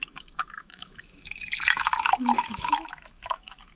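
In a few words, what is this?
liquid pouring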